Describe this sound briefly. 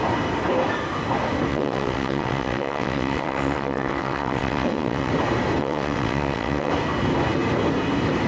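Electric local train running, heard from inside the driver's cab: a steady rumble of motors and wheels on the rails.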